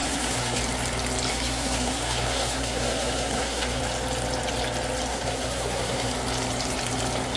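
Battered catfish pieces deep-frying in a saucepan of hot grease. The oil bubbles and sizzles hard with a steady fine crackle, the churn of a batch just dropped in. A steady low hum runs underneath.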